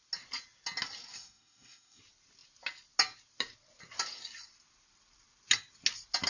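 Long-grain rice being stirred in melted butter in a stainless steel saucepan as it is sautéed until glossy: a spoon scrapes and knocks against the pan in short, irregular strokes, with a soft sizzling hiss between them.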